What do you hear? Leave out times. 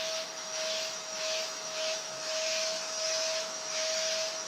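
Canister vacuum cleaner running with a steady motor whine while its hose nozzle is worked over a Vizsla's short coat.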